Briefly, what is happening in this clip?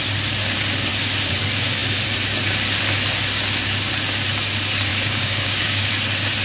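Chicken pieces sizzling steadily as they fry in hot oil in a pan, with a few sharp clicks of metal tongs as pieces are added and moved.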